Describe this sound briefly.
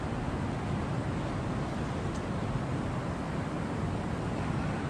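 Fast-flowing creek water rushing steadily.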